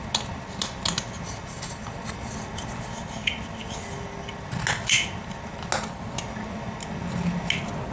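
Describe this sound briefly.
Carving knife slicing chips from a hand-held block of wood: scattered short, crisp cuts and clicks.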